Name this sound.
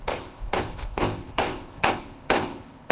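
hammer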